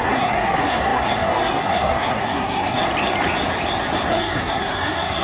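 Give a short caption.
Electric multiple unit (EMU) local train running past on a curve, its wheels and running gear making a steady rumble that slowly fades as it moves away.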